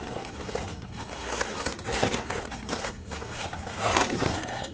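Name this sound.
shopping bag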